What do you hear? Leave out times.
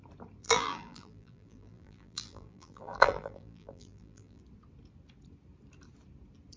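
Close-up chewing and biting of boiled pork hock meat: irregular mouth clicks and smacks.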